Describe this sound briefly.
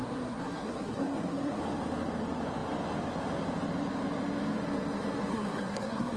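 TransPennine Express Class 185 diesel multiple unit running past at close range, its diesel engines and wheels on the rails making a loud, steady noise.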